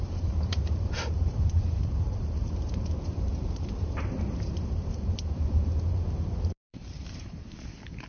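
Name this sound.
campfire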